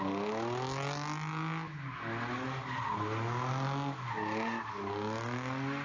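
Car doing donuts: the engine is held at high revs, its pitch dipping and climbing back about every two seconds, while the rear tyres squeal and spin through the smoke.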